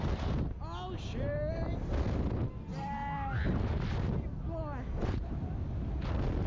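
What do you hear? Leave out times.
Riders screaming and shouting on a swinging thrill ride.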